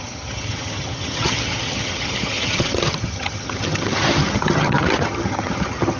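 A kitten pawing and batting at a camcorder lens cap right against the camera: scratchy rustling and small knocks on the camera body. It starts about one and a half seconds in, builds to a flurry with one sharp knock past halfway, and there is another short scuffle near the end.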